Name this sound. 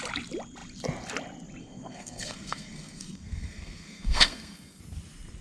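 fishing reel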